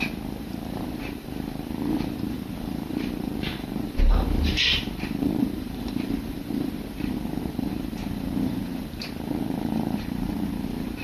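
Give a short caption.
Kittens purring steadily and closely, with faint small clicks from licking as they groom each other.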